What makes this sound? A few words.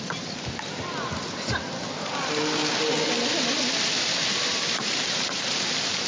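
table tennis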